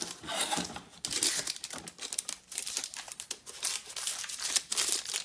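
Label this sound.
packing paper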